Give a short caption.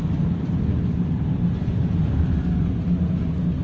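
Wright Eclipse single-deck bus heard from inside the saloon while driving.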